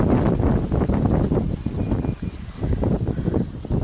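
Leaves rustling and pots scuffing as potted seedlings are pushed about by hand, with wind buffeting the microphone in an uneven, irregular rumble.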